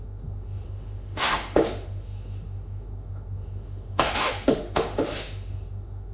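Metal spoon scraping and knocking against a stainless steel pot while scooping mashed potato, in two short clusters of clinks about a second in and again about four seconds in, over a steady low hum.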